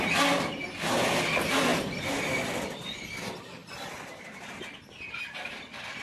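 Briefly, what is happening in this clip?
Freight train's sliding-wall covered wagons rolling past, their wheels clattering over rail joints with a thin steady squeal.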